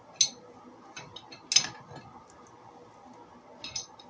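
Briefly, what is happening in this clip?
Pipe wrench turning a galvanized steel pipe fitting: scattered metallic clicks and clinks as the jaws grip and shift on the pipe.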